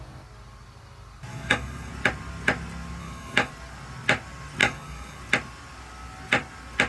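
Ceramic kitchen knife striking a wooden cutting board as it trims the prickles off a cucumber: nine sharp clicks at an uneven pace, starting about one and a half seconds in.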